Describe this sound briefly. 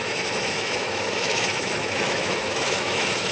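Ground firework fountain burning, giving off a loud, steady hiss as it sprays sparks.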